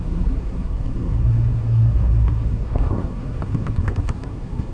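Computer keyboard typing: scattered key clicks over the last couple of seconds as a short terminal command is entered. Under it runs a steady low hum that is loudest a second or two in.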